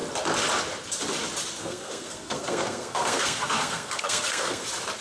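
Bowling ball rolling down a ten-pin bowling lane and striking the pins, with a burst of pin clatter about three seconds in, over the clatter of balls and pins from neighbouring lanes.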